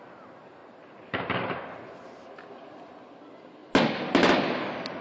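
Fireworks aerial shells bursting: a boom about a second in, then two loud sharp bangs in quick succession near the end, each trailing off in a rolling echo.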